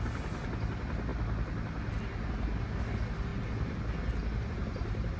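Twin jet engines of a Navy F/A-18 Hornet idling on the ramp: a steady low rumble.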